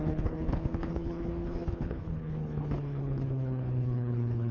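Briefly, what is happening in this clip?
Sport motorcycle engine at speed on track, its pitch climbing under throttle and sinking as it slows, with sudden jumps at gear changes, over wind buffeting on the microphone.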